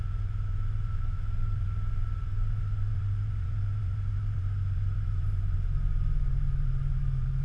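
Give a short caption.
BMW E46 330Ci's 3.0-litre straight-six, fitted with a Bastuck aftermarket exhaust, idling with a steady low rumble in an underground garage.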